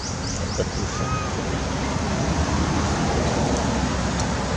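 Steady outdoor background noise with a low rumble, like wind, with a few faint high chirps in the first half-second and a short faint whistled note about a second in.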